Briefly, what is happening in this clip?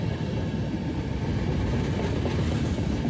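Intercity Notte passenger train hauled by E464 electric locomotives passing through the station at speed: a steady, loud rumble of wheels on rails.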